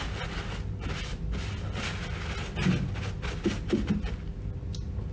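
Cloth rubbing over a pump's seal cover in gloved hands, wiping it clean: a run of short swishing strokes with a few light knocks about three to four seconds in.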